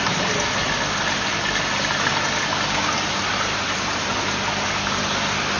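Water bubbling and trickling steadily around the central pipe of a round culture tank, over a steady low hum.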